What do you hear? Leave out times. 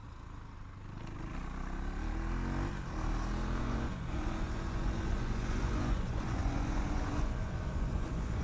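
KTM Duke 390's single-cylinder engine and exhaust under way, its note climbing in pitch in repeated steps as it accelerates.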